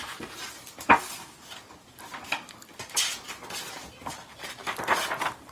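Paperback book pages being turned and handled, soft paper rustling with a sharp tap about a second in.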